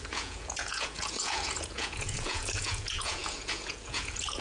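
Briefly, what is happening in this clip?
Close-miked wet chewing and smacking of a mouthful of rice and mutton curry eaten by hand, with many small mouth clicks.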